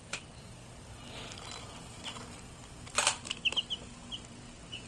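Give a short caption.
Domestic chicks peeping.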